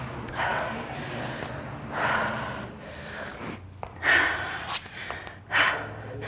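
A woman breathing hard during exercise: short, forceful exhales and gasps every second or two, with two louder ones in the second half.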